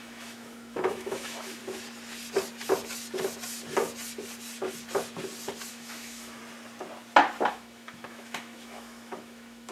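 A whiteboard being wiped clean in a run of quick rubbing strokes, with one louder knock about two-thirds of the way through. A steady low electrical hum runs underneath.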